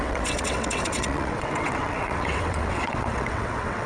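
A few short scratchy rustles and clicks, a cluster about half a second to a second in and a few more near three seconds, over a steady low rumble.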